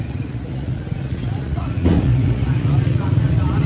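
A motor vehicle engine running close by, a steady low hum that grows louder about two seconds in, under faint background street chatter.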